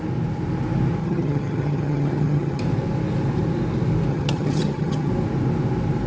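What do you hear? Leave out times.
A steady low mechanical hum, with a few short light metallic clicks and scrapes from a metal pot and utensil against a stainless steel tray as cooked rice is tipped out.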